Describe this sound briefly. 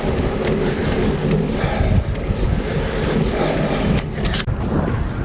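Steady wind rushing over the microphone of a bike-mounted action camera as the road bike rolls along at speed.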